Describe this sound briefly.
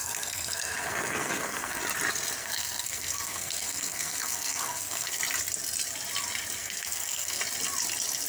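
Dirty backwash water pouring steadily from a sand filter's discharge hose and splashing onto the ground, as a long-unwashed filter is flushed out.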